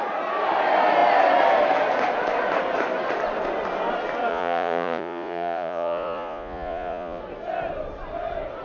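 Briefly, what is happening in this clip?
Football crowd in the stand shouting and calling out, many voices overlapping.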